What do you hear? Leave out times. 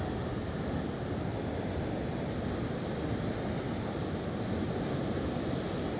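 Ocean surf and strong wind blowing over the microphone, a steady, even rush with no distinct events.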